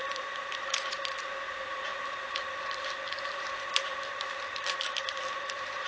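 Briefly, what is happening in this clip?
Plastic Rubik's cube being turned by hand: irregular quick clicks and clacks as the layers are twisted, over a steady faint high hum.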